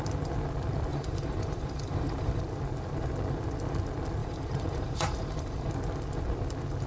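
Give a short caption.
Wood fire burning in a tile stove.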